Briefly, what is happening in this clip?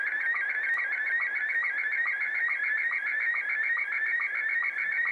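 Slow-scan television (SSTV) picture signal from a shortwave pirate station, heard through a communications receiver in upper sideband.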